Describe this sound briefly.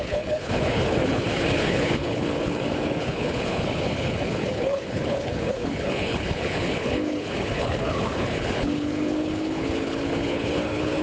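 BMW M3 engine heard from inside the cabin under hard driving on a race track, mixed with wind and tyre noise.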